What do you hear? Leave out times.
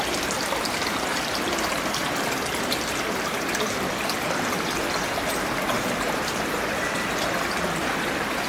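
Water running and trickling down a narrow stone channel into a stone basin.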